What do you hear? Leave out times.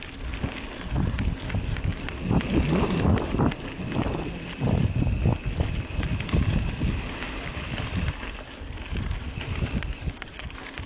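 Mountain bike riding over rough singletrack: tyres on dirt with irregular knocks and rattles over bumps, and wind on the microphone.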